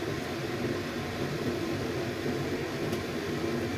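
Shrimp and spinach soup boiling hard in a frying pan: a steady low bubbling rumble, boiled through so the salted egg white cooks.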